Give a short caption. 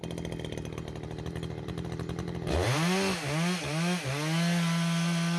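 ECHO CS-620P two-stroke chainsaw at full throttle cutting wood, its pitch dipping again and again under load.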